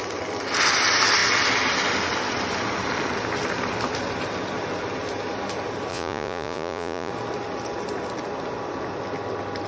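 Hot water poured from a kettle into a hot pan of fried rice and spices. It hisses loudly as it first hits the pan about half a second in, then settles to a steady pouring and sizzling.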